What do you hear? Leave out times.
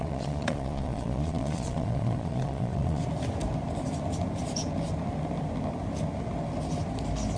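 Dry-erase marker writing numbers on a whiteboard: a string of short, scattered strokes and taps of the marker tip, over a low steady room hum.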